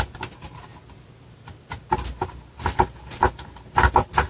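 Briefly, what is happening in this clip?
Small, irregular clicks and taps of hardware as the screws of a RepRap Prusa Mendel's Y-axis GT2 belt clamp are tightened.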